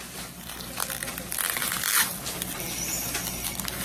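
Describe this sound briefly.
Plastic cling wrap crinkling and tearing as it is peeled off a foam food tray.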